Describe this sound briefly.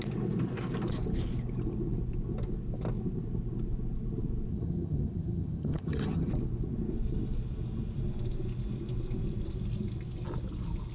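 Water splashing and dripping in a stainless steel kitchen sink over a steady low hum.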